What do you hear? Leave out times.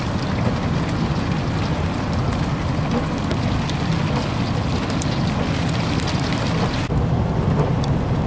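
Steady wind noise on the microphone with the hiss of falling sleet and scattered light ticks of pellets.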